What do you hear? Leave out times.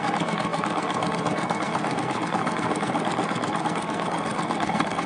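Juki F600 computerised sewing machine stitching a keyhole buttonhole automatically with its buttonhole foot.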